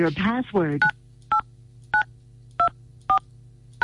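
Telephone keypad tones: five short two-tone DTMF beeps, about half a second apart, as a phone number is dialled to call back a dropped caller. A faint steady low hum runs underneath.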